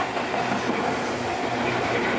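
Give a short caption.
A Tobu 30000 series ten-car train passes close by over a level crossing, wheels clattering, while the crossing bell rings.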